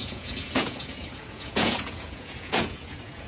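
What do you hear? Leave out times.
Tilapia frying in oil in a wok, a faint crackling sizzle.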